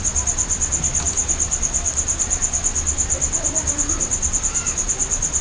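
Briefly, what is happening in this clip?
A cricket chirping faintly and steadily in the background: a rapid, evenly pulsed high trill over a low hum.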